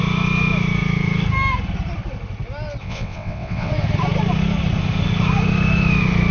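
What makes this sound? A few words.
engine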